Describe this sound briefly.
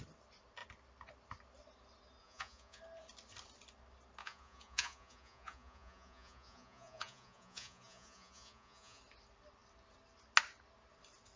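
Irregular small clicks and knocks of a plastic-and-rubber power bank case being handled and pried at along its edges with a thin opening tool.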